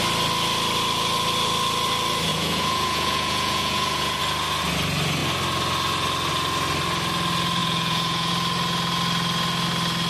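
186FA single-cylinder air-cooled diesel engine idling on lamp oil, its speed shifting in small steps a few times as the throttle lever is adjusted, settling into a low idle.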